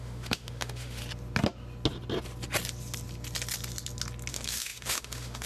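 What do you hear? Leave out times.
Foil trading-card pack wrapper crinkling and tearing open, with a few sharp clicks and taps from handling, over a steady hum.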